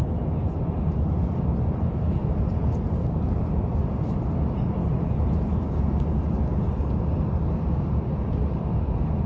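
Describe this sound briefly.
Steady cabin roar of an Airbus A350-900 in flight, the mix of airflow and its Rolls-Royce Trent XWB engines, heard from inside the cabin at a window seat.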